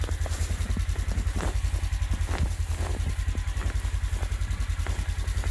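Polaris Ranger XP 1000 utility vehicle's engine idling with a steady low, quick pulse. Boots crunch through deep snow now and then.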